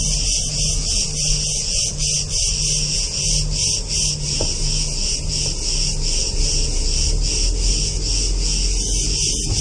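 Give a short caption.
Cicadas buzzing in a steady, dense chorus: a high, rapidly pulsing drone that keeps up without a break.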